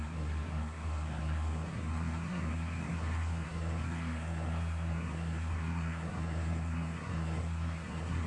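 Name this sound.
boat engine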